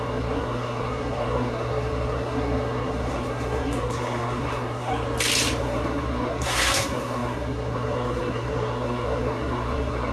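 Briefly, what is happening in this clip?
Soft splashing and sloshing of shallow bathtub water as guinea pigs move about, with a few sharper splashes.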